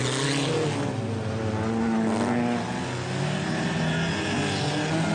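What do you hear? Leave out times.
A pack of old saloon and hatchback autocross cars racing on a dirt track: several engines revving hard at once, their pitches overlapping and rising and falling as the drivers work the throttle.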